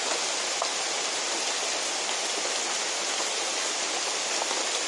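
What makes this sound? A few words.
rain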